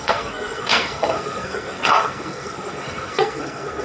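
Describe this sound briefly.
A metal fork clinks and taps against a non-stick frying pan holding ramen in a milky sauce: a handful of sharp, unevenly spaced clicks.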